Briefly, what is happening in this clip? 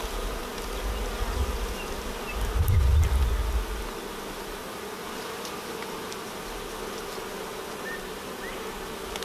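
Many honey bees buzzing steadily around an open hive, a constant hum of several pitches.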